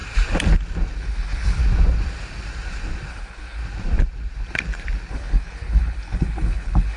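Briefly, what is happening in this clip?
River water rushing past an inflatable raft on whitewater, with heavy wind rumble on the microphone and a few sharp knocks.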